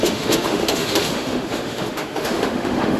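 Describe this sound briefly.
Passenger train running, heard from an open window of one of its carriages: a steady noise of the moving carriages, with the wheels clacking over the rails now and then.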